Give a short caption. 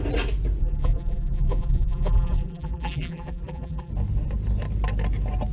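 Scattered small clicks, taps and rubs of wires and metal parts being handled in a metal air-conditioner disconnect box.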